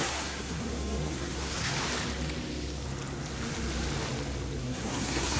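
Small sea waves washing against shoreline rocks, surging and falling back every second or two over a low steady rumble.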